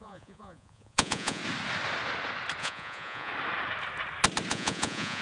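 About a second in, a sustained burst of rapid automatic cannon fire starts, with sharp cracks standing out at intervals: an AH-1Z Viper's M197 20mm three-barrel Gatling cannon firing on the gunnery range.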